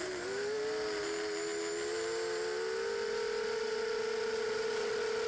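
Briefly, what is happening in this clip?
QAV250 racing quadcopter's four brushless motors and propellers whining as heard from its onboard camera, the pitch rising and falling with the throttle.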